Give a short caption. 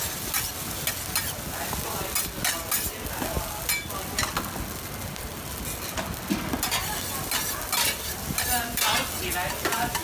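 Egg fried rice sizzling on a large flat griddle, with a metal spatula scraping and clacking against the hot surface as the rice is pushed and gathered. The clacks come irregularly, in busy clusters over a steady frying hiss.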